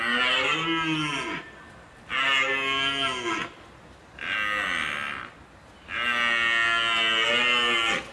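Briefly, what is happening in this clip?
Animal calls in three parts.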